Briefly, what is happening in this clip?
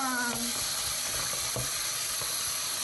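Water from a bathroom tap running steadily into the sink, with a few light knocks as a plastic pencil case is handled and scrubbed under it.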